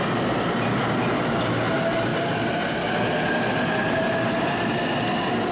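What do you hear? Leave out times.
JR East Tokaido Line electric commuter train running along the station platform: a loud, steady rumble of wheels on the rails with a whining motor tone over it.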